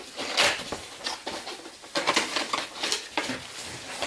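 Cardboard box being opened by hand: tape and flaps pulled and the box handled, giving irregular scraping, rustling and sharp cardboard knocks, the loudest about half a second in.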